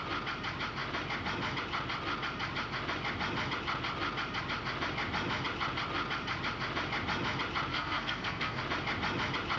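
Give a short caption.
Narrow-gauge steam locomotive pulling away, its exhaust beats starting slow and quickening steadily as it gathers speed.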